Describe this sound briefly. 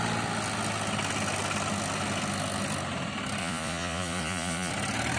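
Sonalika tractors' diesel engines running hard under load as they try to pull a loaded trolley out of deep mud.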